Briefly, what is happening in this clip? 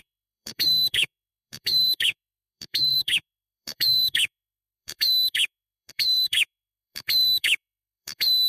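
Looped lure-call recording (suara pikat) of a small songbird, the prenjak atas / ciblek klawu.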